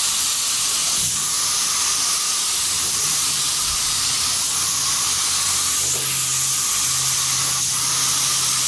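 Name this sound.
paint spray gun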